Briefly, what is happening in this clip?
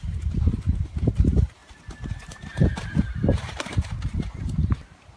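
A pony's hoofbeats on a sand arena, heard as irregular low thuds under a rumble of wind on the microphone.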